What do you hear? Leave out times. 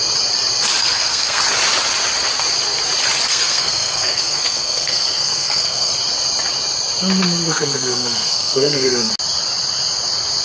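Steady high-pitched chorus of forest insects such as crickets.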